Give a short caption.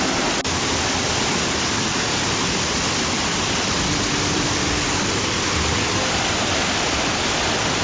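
Kirihara Falls, a waterfall 40 m wide with a 12 m drop, pouring with a loud, steady rush of water.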